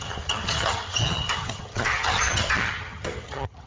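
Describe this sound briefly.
Table tennis rallies: the ball clicks back and forth off bats and table in quick irregular ticks, some with a short high ping.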